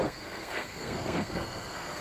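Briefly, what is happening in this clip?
Steady high-pitched chorus of night insects.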